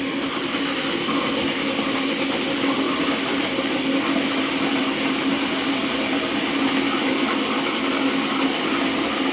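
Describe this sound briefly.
Countertop blender running steadily, puréeing hot pepper and onion, with a constant motor hum.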